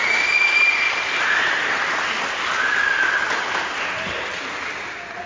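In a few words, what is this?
audience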